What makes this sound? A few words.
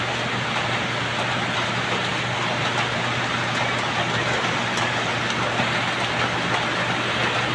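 rain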